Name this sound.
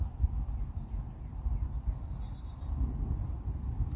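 bird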